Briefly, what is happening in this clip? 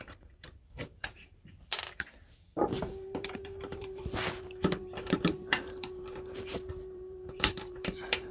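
Scattered metal clicks and taps of pliers and valve parts as the valves and valve springs are refitted in a side-valve lawnmower engine.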